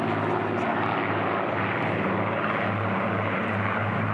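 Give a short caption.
Piston aero engines of a formation of Spitfire and Hurricane fighters droning overhead as they fly past.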